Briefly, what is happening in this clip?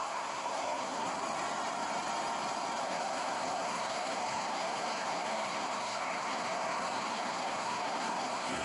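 Hand-held hair dryer running steadily, blowing warm air onto a wet guinea pig's fur, its airflow carrying a faint steady whine.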